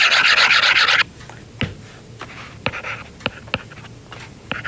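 A stylus scrubbing rapidly back and forth on a tablet's glass screen to erase a drawing, stopping a little over a second in. Then a few sharp taps and light scratches of the stylus tip as it writes on the screen.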